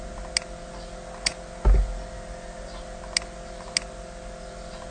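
Computer mouse clicking several times, sharp separate clicks while lines are drawn in CAD software, over a steady hum. A short low thump comes about two seconds in.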